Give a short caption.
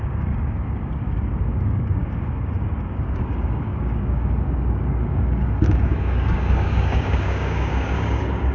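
Car driving, heard from inside the cabin: a steady low engine and tyre rumble with road noise.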